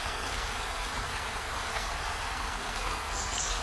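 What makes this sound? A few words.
outdoor ambience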